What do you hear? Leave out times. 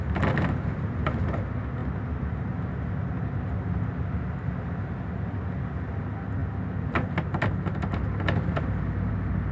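Scania DC9 310 hp five-cylinder diesel engine of a Scania K114IB bus running steadily under way, heard from inside the passenger cabin, with occasional short knocks and rattles.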